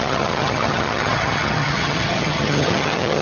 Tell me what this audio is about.
Felixstowe beach waves close stones seagulls stereo
Field recording of waves breaking on Felixstowe Beach in Suffolk, England. Recorded using a stereo microphone and Zoom H4 recorder close to the water to try and capture the spray from the waves. Wind shield was used but a little bit of wind exists on the recording with a HPF used to minimise rumble. This recording also features some distant seagulls.
wind, Stereo, stones, Suffolk, Ocean, Sea, Felixstowe, nature, Field-Recording, Beach, seagulls, Waves, England, spray, Water, Summer, north-sea